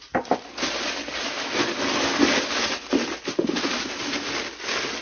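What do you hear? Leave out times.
Packaging crinkling and rustling in the hands as a new handbag is unwrapped.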